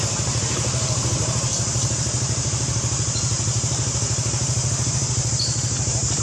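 A small engine idling steadily with a fast, even throb.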